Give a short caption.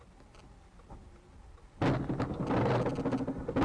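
Dashcam sound from inside a car in slow traffic: a steady low rumble with scattered clicks.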